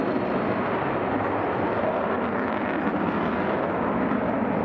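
Avro Vulcan XH558 delta-wing jet bomber flying past overhead, the loud, steady noise of its four Rolls-Royce Olympus turbojets.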